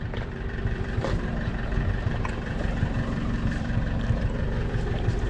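A steady low hum and rumble with a few faint clicks.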